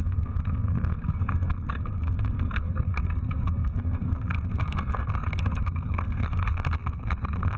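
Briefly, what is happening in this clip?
Mountain bike rolling over a rough, dry dirt trail, heard from a handlebar-mounted camera: a loud, steady low rumble of wind and vibration on the microphone, with frequent small rattles and clicks from the bike and loose gravel.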